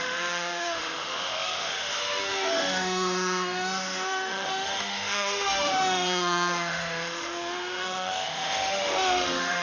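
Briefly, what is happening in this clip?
Control-line model airplane's motor and propeller running steadily at high revs, the pitch and loudness rising and falling again and again as the plane circles the pilot.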